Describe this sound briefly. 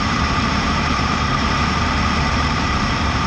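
Cessna 152's four-cylinder air-cooled Lycoming engine and propeller droning steadily in cruise flight, a loud, even note with constant tones.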